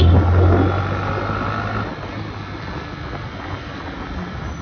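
Motorcycle engine running with road and wind noise while riding; the engine's steady drone drops away about two seconds in, leaving quieter road noise.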